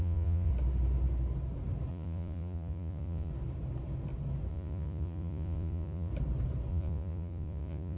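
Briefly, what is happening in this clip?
Steady low engine and road drone heard from inside a truck cab while driving on a highway.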